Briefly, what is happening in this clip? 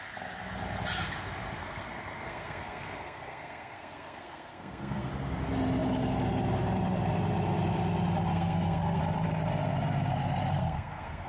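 Semi trucks passing on a highway.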